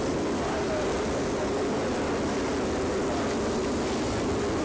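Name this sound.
motorcycle engines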